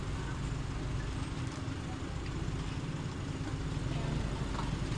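Steady background noise: a low hum under an even hiss, with no distinct events.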